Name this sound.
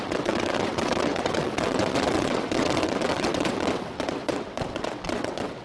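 fireworks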